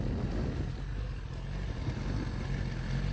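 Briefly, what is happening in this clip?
Sport motorcycle engine running as the bike rolls slowly along.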